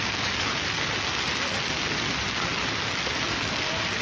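Severe hailstorm: hail and rain pelting a paved square, a dense, steady hiss of countless impacts on the hail-covered, waterlogged ground.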